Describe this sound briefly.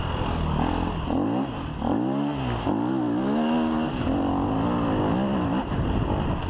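KTM EXC 250 F's single-cylinder four-stroke enduro engine running hard under load, its pitch climbing and dropping again and again as the throttle is worked through the gears.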